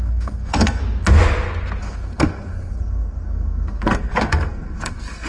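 Hard plastic door sill trim panel of a Chevrolet Silverado cab being pushed and knocked down over new carpet to snap its clips in: a scatter of plastic knocks and clicks, the loudest about half a second in. It is a tight fit and the panel is not seating.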